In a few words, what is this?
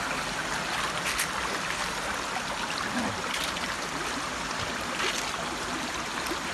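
stream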